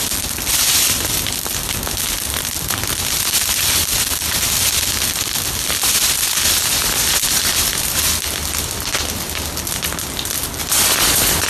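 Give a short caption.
A pile of dry brush and branches burning with irregular crackling, while dry branches are rustled and pushed into the fire.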